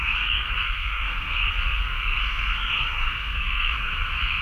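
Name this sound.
frogs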